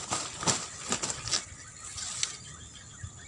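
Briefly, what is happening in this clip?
Insects chirring steadily in the swamp, with several short bursts of rustling in the bankside grass.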